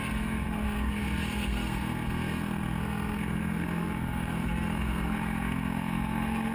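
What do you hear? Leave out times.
Dirt bike engine running as the bike rides along a gravel road.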